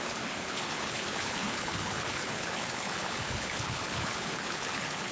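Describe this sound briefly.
Heavy rain pouring down steadily, a dense even hiss.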